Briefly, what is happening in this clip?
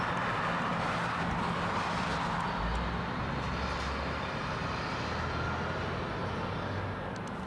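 Distant Norfolk Southern diesel locomotive leading an intermodal freight train on approach.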